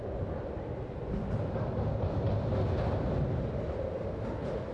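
Kintetsu train running on the elevated viaduct overhead: a loud, steady rumble with a droning hum that swells about a second in.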